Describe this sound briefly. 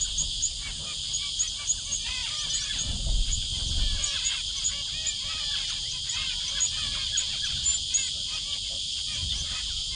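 A steady, high insect drone under many short, sharp chirps and soft calls from a flock of feeding finches.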